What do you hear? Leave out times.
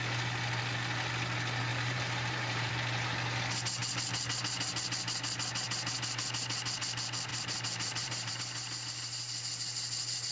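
Metal lathe running while a carbide tool faces off a cast-iron bar.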